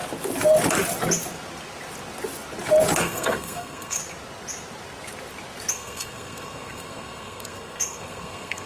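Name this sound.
Stirling engine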